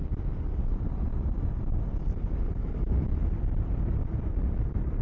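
Steady wind rush buffeting the microphone of a camera on a motorcycle riding at highway speed, mixed with low road and engine rumble.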